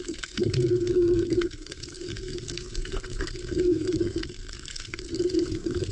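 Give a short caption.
Muffled water noise picked up by a camera held underwater.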